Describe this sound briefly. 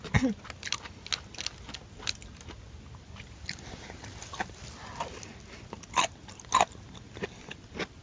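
Close-miked chewing of a mouthful of hayashi (hashed beef) sauce over mixed-grain rice: faint, wet mouth clicks and smacks scattered irregularly.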